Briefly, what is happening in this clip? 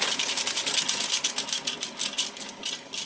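Akai 1730D-SS reel-to-reel tape deck rewinding with a steady whir.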